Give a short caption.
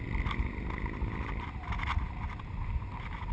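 Wind buffeting a GoPro camera hung from a kite.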